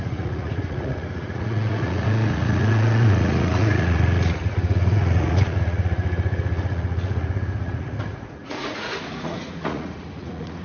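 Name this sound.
motorcycle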